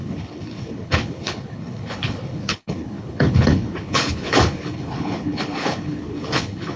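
Scattered light clicks and knocks of things being handled near the microphone. A cluster of sharper knocks comes about three to four seconds in, as the camera is jostled.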